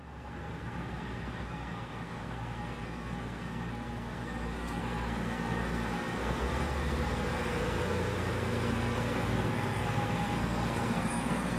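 Large tour coach bus running as it drives past, a steady low engine hum with a faint whine, slowly growing louder as it comes closer.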